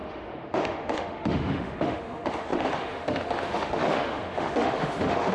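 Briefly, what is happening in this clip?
Fireworks and firecrackers going off.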